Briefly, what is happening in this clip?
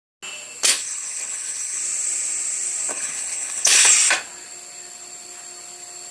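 Pneumatic air cylinder of a prototype ventilator cycling. It is driven by a solenoid valve and its rubber ram squeezes a 1500 ml resuscitator bag.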